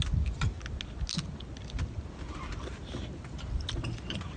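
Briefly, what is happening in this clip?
Eating sounds: scattered sharp clicks and clinks of a spoon against a plate, with chewing, as field crab is eaten.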